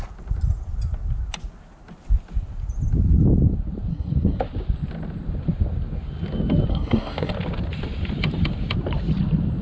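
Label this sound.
fish splashing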